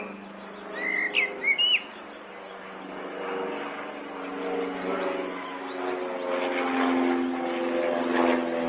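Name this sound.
engine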